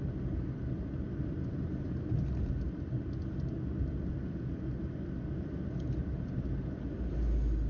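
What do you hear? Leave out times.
Steady low rumble of a car driving along a road, with a few faint clicks.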